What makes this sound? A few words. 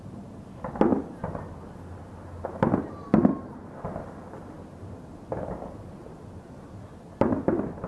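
fireworks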